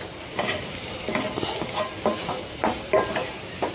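Wooden spatula stirring and scraping thick potato masala around a nonstick kadai, with a light sizzle of frying underneath. Scattered sharp taps of the spatula against the pan.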